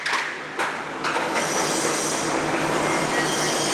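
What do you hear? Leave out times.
Forrest Model 480i horizontal band saw running with a steady motor hum while its blade cuts into a round, ribbed plastic workpiece, with high-pitched screeching that rises and falls several times. The workpiece is not clamped, and the blade catches it and turns it in the cut.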